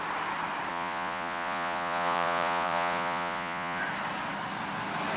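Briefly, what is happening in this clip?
Steady road-traffic noise over a faint low hum.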